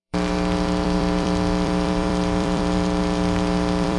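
Steady electrical hum from a guitar amplifier, made of several held tones. It starts abruptly just after the opening silence and stays level.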